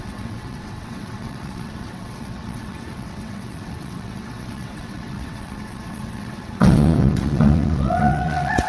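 Steady hum of an indoor pool hall, then, about seven seconds in, a diver hitting the water off a springboard: a sudden loud splash and water churning. A spectator's cheer rises and holds just after, with a few scattered claps near the end.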